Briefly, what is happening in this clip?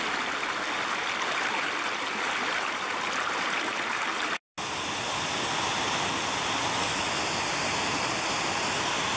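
Woodland brook rushing steadily over rocks, ledges and small cascades.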